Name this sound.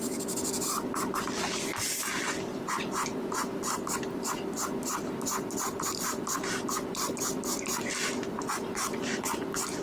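coloured pencil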